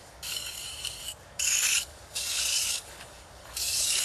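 Small pointed steel trowel scraping over a fresh earth-and-plaster wall render in a series of short strokes with brief pauses, smoothing and closing its surface.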